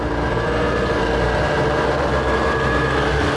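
Snowmobile engine running at a steady speed.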